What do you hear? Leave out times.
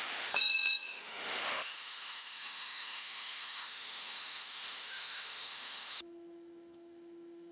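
Oxy-fuel cutting torch hissing as it cuts through heavy steel plate, heard in edited stretches.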